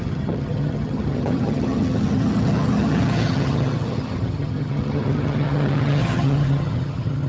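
Motorbike engines running in street traffic, swelling louder as vehicles pass, once about one and a half seconds in and again near the end.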